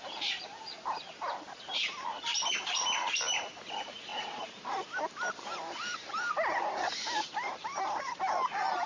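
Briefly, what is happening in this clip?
A litter of young puppies whimpering and squeaking, a busy overlapping chorus of short high whines.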